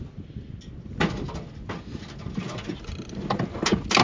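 Scattered knocks and scuffs of someone climbing a wooden ladder in a tight timbered shaft, boots and body bumping against rungs and timbers. One sharp knock comes about a second in, a lighter one soon after, and two more near the end, the last the loudest.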